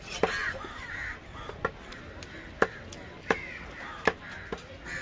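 A heavy cleaver-like knife chopping fish on a thick wooden block, about eight sharp knocks at uneven intervals of roughly half a second to a second. Crows caw in the background.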